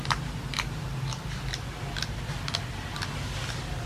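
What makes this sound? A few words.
monkey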